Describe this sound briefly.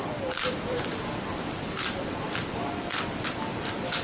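A 3x3 Rubik's cube being turned layer by layer, its faces snapping into place with about ten sharp clicks at irregular spacing.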